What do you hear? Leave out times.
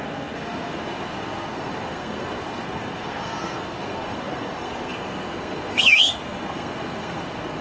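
Steady rush of a mountain river running through a gorge below.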